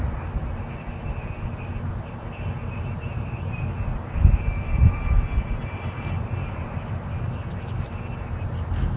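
Steady low rumble with two dull low thumps about halfway through. Near the end comes a quick run of high-pitched hummingbird chips, about eight in under a second.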